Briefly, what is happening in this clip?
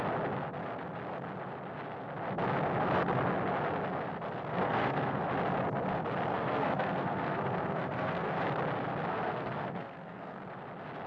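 7.62 mm M134 minigun in an XM-18 pod under a Huey Cobra's stub wing, firing in sustained bursts.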